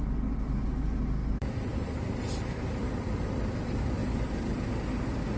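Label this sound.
light switch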